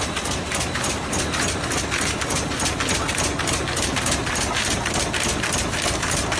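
Artificial grass tufting machine running, making a fast, regular mechanical clatter over a steady drone.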